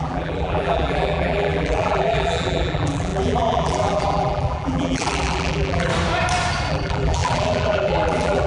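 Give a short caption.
Badminton rally.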